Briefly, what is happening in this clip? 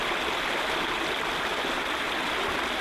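Small rocky stream running in little cascades over stones: a steady rush of splashing, trickling water.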